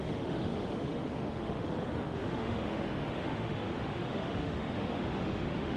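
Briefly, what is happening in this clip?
Heavy storm surf breaking continuously in several lines at once, a dense, steady wash of noise in which no single crash stands out.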